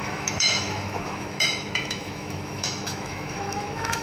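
Metal knife blade clinking against a glass baking dish while cutting through a baked pizza base: several sharp, ringing clinks about a second apart.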